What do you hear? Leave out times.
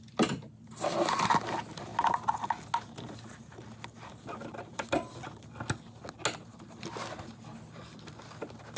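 Irregular, faint metal clicks and taps as locking pliers are worked on a hose clamp to loosen it from a coolant hose.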